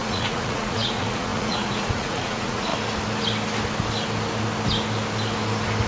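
A steady low buzzing hum, with faint short high chirps repeating every half second to a second and a few soft thumps from kittens tussling on a couch cushion.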